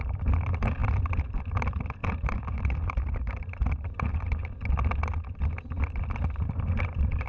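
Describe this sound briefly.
Mountain bike rattling and clattering over a rocky trail, heard through a handlebar-mounted action camera, with low wind buffeting on the microphone and many small knocks throughout.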